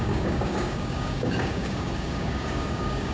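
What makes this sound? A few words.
construction site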